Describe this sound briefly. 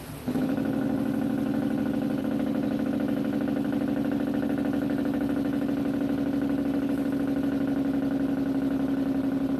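Semi truck's diesel engine heard from inside the cab, a loud steady drone as it pulls in gear.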